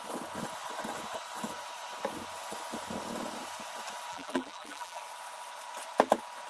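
Rag rubbing Danish oil onto a turned cherry plate, with soft scuffs and small ticks as the wooden plate shifts on a plywood board. Two sharp knocks about five and a half seconds in, then smaller knocks and a low thump near the end as the plate is handled and turned over.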